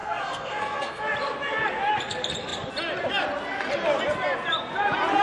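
A basketball being dribbled on a hardwood court during live play, amid the voices of the arena crowd and players.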